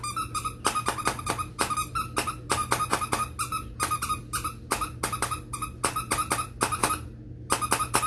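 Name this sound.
squeaky toy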